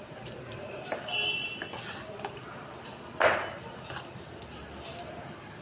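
Metal spoon stirring thick semolina batter in a stainless steel bowl: soft wet scraping, with one sharp ringing clink of the spoon against the bowl a little past halfway.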